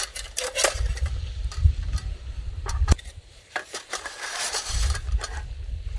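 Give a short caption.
Metal camp cookware handled on a folding aluminium table: a pot and its lid clinking and knocking, with scrapes, in irregular clusters of sharp hits.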